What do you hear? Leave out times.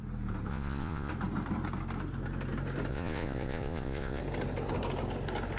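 Small crawler bulldozer's engine running steadily under load, with the clatter of its steel tracks and the scrape of its blade pushing dirt and brush.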